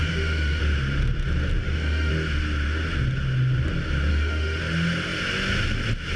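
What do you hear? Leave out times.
Audi Quattro A2 Group B rally car's turbocharged five-cylinder engine running hard at racing speed, its pitch rising and falling with the throttle, heard from the bonnet.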